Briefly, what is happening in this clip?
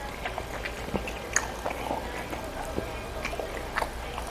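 Close-miked chewing and mouth sounds of a person eating rice and fried food by hand, with many short, sharp clicks scattered throughout.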